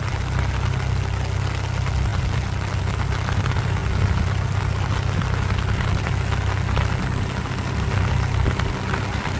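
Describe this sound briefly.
Swaraj tractor's diesel engine running steadily under load as it drives a rotary tiller through a flooded paddy field, over the hiss of heavy rain.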